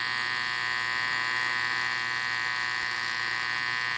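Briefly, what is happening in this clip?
AC TIG welding arc buzzing steadily on an aluminium Harley-Davidson Twin Cam 110 cylinder head, filling a damaged exhaust-port stud hole.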